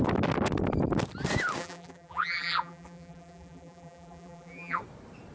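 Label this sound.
phone drop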